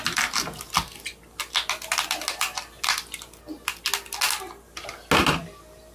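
Cooked crab shells cracking and being picked apart by hand: fast runs of sharp clicks and crackles, with one louder knock about five seconds in.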